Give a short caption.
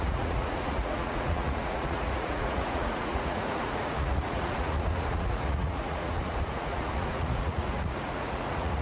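Steady rushing outdoor noise, even and unbroken, with a low fluttering rumble underneath.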